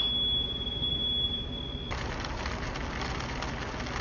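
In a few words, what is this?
car road noise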